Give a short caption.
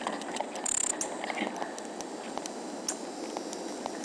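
Pygmy marmoset eating at close range: irregular small clicks and crunches of chewing over a low rustle.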